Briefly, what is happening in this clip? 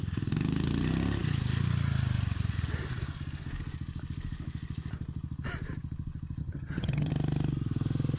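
Kawasaki KLX110 pit bike's small single-cylinder four-stroke engine revving up and falling back again and again as the rider lifts and holds wheelies, with a few short clacks.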